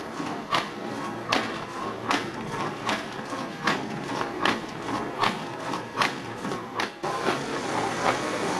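Food container forming machine running, clacking about once every three-quarters of a second over a steady mechanical hum. Near the end the hum grows fuller while the clacks go on.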